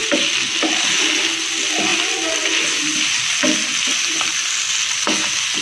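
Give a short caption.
Pork and tofu cubes sizzling as they fry in a nonstick pan, stirred with a wooden spatula that knocks against the pan several times.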